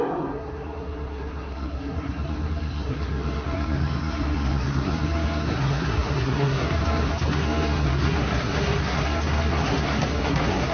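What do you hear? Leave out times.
CN freight train's diesel locomotive sounding its multi-tone horn.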